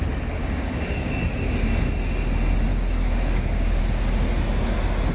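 Street traffic with an articulated city bus driving past close by, a steady low rumble throughout.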